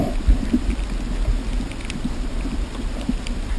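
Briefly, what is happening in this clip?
Underwater sound heard through a GoPro housing.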